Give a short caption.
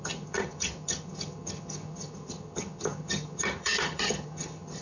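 Wooden spatula stirring vegetables in the stainless steel inner pot of an Instant Pot, with a string of light clicks and scrapes against the pot.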